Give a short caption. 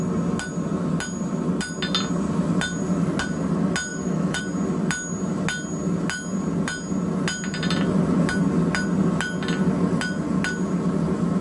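Hand hammer striking a hot metal bar held in tongs on an anvil.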